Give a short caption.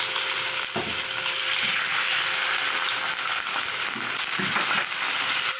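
Soy-and-calamansi-marinated pork steaks sizzling steadily in hot oil in a frying pan, with a few light clicks of metal tongs as the meat is turned.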